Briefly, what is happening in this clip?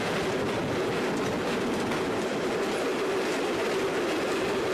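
Steam-hauled passenger train running along the line, heard from a carriage at an open window: a steady, loud rolling noise of the train on the rails.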